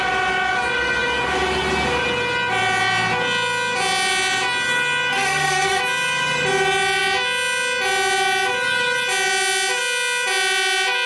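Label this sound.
siren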